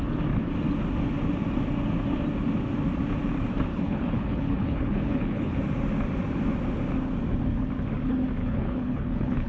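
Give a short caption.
Steady rushing noise of a bicycle in motion: wind on the handlebar camera's microphone and the tyres rolling on a concrete floor, even and unbroken.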